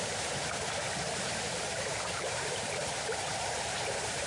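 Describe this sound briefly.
Shallow stream trickling among sticks, with scattered small drips and splashes.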